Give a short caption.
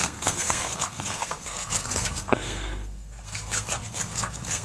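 Rustling and quick scratchy clicks of a cat's paws and claws pawing at a nylon toy cover and carpet.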